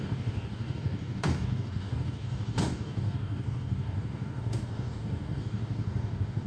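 An engine running steadily at a low, even pitch, with three sharp knocks over it spaced a second or two apart.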